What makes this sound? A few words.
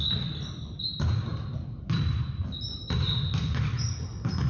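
basketball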